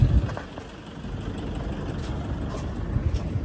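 Outdoor background noise with a low rumble, louder in a short burst near the start and then steady.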